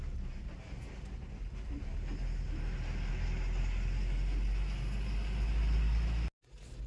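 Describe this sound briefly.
Truck engine and road noise as a low, steady rumble in the cab, broken by a brief dropout.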